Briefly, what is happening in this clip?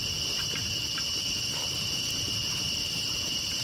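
Steady chorus of insects chirring at two high pitches without a break.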